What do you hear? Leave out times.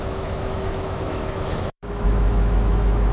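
A train standing at a station platform with a steady hum and hiss. After a sudden cut, a CrossCountry HST's Class 43 power car idles at the platform, its MTU diesel giving a loud, steady deep drone.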